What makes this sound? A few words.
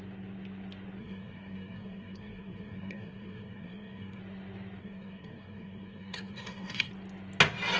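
spoon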